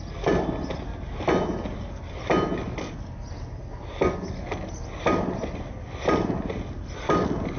Sound effects > Other mechanisms, engines, machines
Gỡ Ống Bơm Cát - Sand Pipe
Hit sand pipe. Record use iPhone 7 Plus smart phone. 2025.05.11 07:07
pipe, percussion, hit, metal